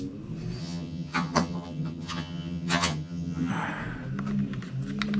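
Light, irregular clicks and taps of small hand tools and tiny parts being handled on an opened MacBook Pro during repair, with a short rustle about four seconds in.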